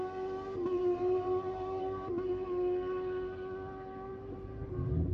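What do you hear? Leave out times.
Sportbike engines at a drag strip. First a bike's engine is heard far down the track, its pitch dropping as it fades and slows. After a sudden cut, a sportbike engine is held at high revs for a burnout, blips through several quick revs.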